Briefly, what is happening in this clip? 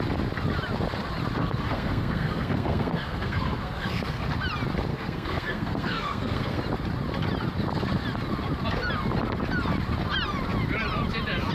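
A dense chorus of many short animal calls, quick overlapping cries, over a steady low rumble of wind and boat noise.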